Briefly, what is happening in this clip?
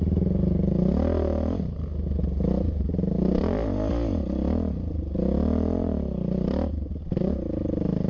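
Yamaha YZ450F's single-cylinder four-stroke engine revving up and down over and over under riding load, with frequent clattering knocks throughout.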